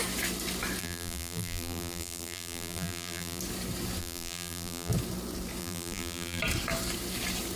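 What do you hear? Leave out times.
A utensil stirring and tossing carrots in a stainless steel pot.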